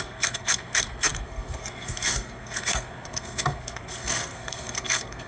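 Brush raking through crochet yarn strands to fluff them into fur, in quick short strokes about four a second, then slower strokes with a few sharper clicks.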